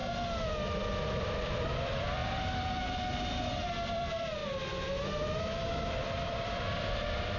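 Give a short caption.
Multirotor drone's motors and propellers whining, the pitch sliding up and down continuously as the throttle changes.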